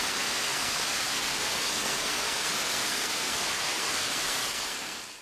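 Steady rain, an even hiss with no distinct drops, fading out about four and a half seconds in.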